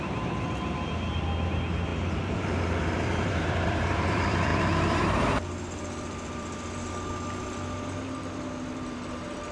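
Road traffic with heavy vehicles, a deep rumbling hum that grows louder for about six seconds and then cuts off suddenly. A quieter, steady traffic hum follows.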